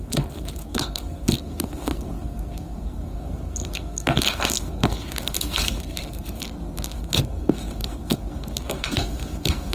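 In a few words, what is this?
slime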